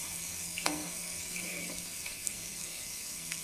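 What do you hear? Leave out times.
Breadcrumb-coated chicken donuts frying in hot oil in a pan: a steady sizzle that slowly fades. Scattered light clinks come from a wire spider skimmer touching the pan as the donuts are scooped out.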